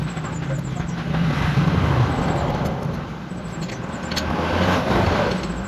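Background road traffic noise, swelling and fading, with a few faint metallic clicks from a wrench turning the bolt on a motorcycle's engine sprocket.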